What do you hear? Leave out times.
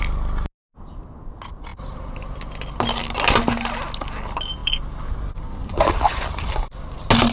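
A car tyre rolling over and crushing small objects on pavement: hard candy shells and plastic toys cracking and crunching, in a series of short clips.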